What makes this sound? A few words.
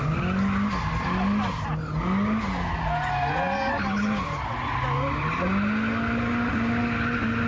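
drift car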